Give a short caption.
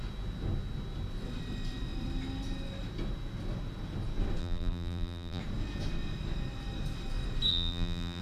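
Alstom Citadis 302 tram running along its track, heard from inside the passenger area behind the driver's cab.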